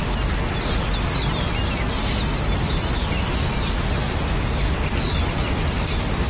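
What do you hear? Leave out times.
Small birds chirping in short, repeated calls over a steady low rumble.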